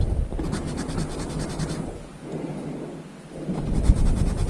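Metal file rasping in rapid back-and-forth strokes on a plastic speedcube corner piece, rounding its edges over. The filing eases off about two seconds in and picks up again near the end.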